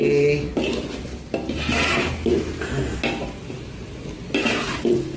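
Metal spatula stirring and scraping thick, nearly dry rendang jengkol around a large wok, with several separate scrapes and knocks of metal on the pan.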